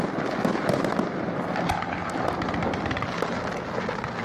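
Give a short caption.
Aerial fireworks shells bursting in a display: a dense run of sharp bangs and crackles.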